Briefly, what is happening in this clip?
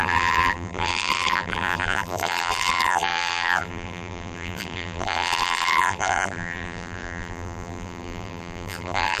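Laughing kookaburra calling.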